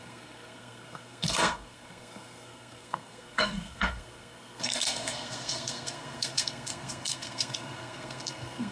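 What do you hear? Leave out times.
Chef's knife slicing through a Korean zucchini (aehobak) onto a cutting board.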